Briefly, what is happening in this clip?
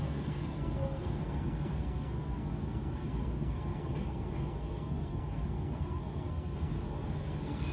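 Metre-gauge NStCM electric train running, heard from inside the carriage.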